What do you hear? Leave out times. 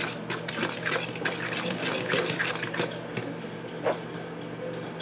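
Fork beating raw eggs in a plastic bowl.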